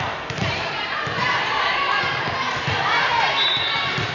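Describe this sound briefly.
A volleyball bouncing several times on a hardwood gym floor, each bounce a low thud in the echoing hall. Chatter from players and spectators carries on underneath.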